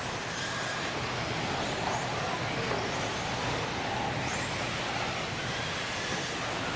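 Radio-control off-road cars racing on a dirt track: a steady, dense hiss of motors and tyres, with faint high whines that rise and fall as cars speed up and slow past.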